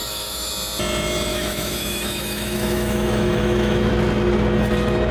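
Table saw with a half-inch dado stack cutting box joints through stacked plywood in a box joint jig. The sound changes abruptly about a second in, then runs as a steady motor hum with a held whine.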